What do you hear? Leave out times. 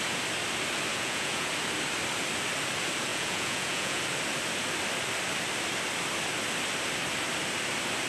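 Waterfall rushing steadily: an even, unbroken hiss of falling water and spray.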